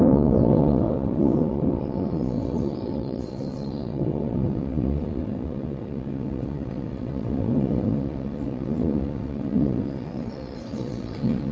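Recorded thunder from the dance piece's soundtrack. A deep rumble comes in suddenly and loud, then carries on steadily with slow swells.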